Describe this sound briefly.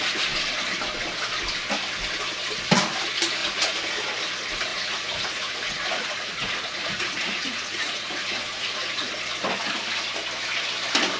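Aquarium filter return pouring hard into the tank, a steady rush of splashing, churning water. A few short knocks come through it.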